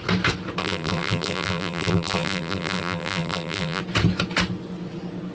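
Raw plantain rubbed back and forth over a plastic mandoline slicer's blade, a sharp rasping cut on each stroke, about five a second. It stops about four and a half seconds in, over a steady low hum.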